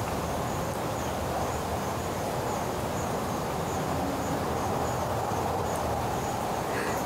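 An insect chirping steadily, a high-pitched note repeating about twice a second, over a faint steady outdoor hiss. A single short click sounds about six and a half seconds in.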